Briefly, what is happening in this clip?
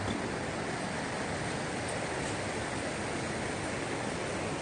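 Steady rushing of a shallow river running over rocks and rapids.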